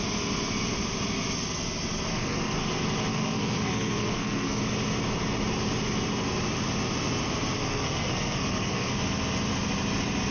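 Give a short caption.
MAN NL263 low-floor city bus on the move, heard from inside the passenger cabin: its rear-mounted MAN D2866 six-cylinder diesel running steadily under way.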